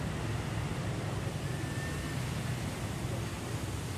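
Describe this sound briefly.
Steady street traffic noise: a continuous low rumble of vehicles going by.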